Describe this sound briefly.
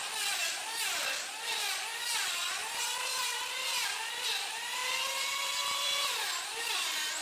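Handheld electric planer shaving a curved wooden handrail section. Its motor whine dips and recovers over and over as the blades bite and run along the wood.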